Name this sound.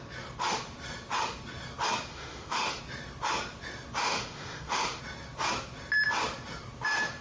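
breathing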